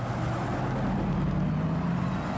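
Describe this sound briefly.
Audi R8 accelerating hard away.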